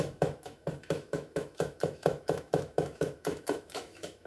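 Wire whisk beating egg-and-cream custard in a metal mixing bowl: a quick, even run of light clicks as the wires strike the bowl, about five strokes a second.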